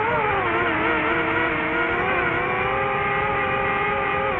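DJI FPV drone's motors and Master Airscrew Ludicrous propellers whining in flight. The pitch rises and falls with the throttle: it wavers at first, then holds fairly steady and dips near the end.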